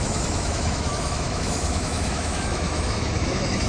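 Ashok Leyland heavy truck's diesel engine idling with a steady low rumble.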